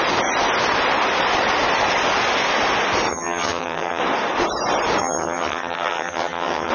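Trains moving through the station tracks: a steady rushing rail noise with a few sharp clacks, about five in all, as wheels pass over switches and rail joints.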